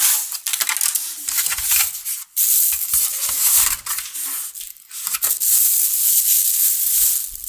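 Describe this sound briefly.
Takeaway food parcels being unwrapped.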